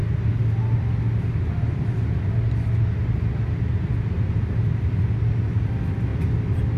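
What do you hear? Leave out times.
Steady low rumble of a Boeing 787-8 in flight, heard inside the cabin at a window seat over the wing: engine and airflow noise.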